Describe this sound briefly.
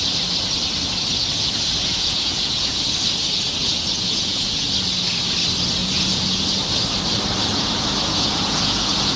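A large flock of small birds chirping all at once in a dense, unbroken chorus as they settle to roost in the evening.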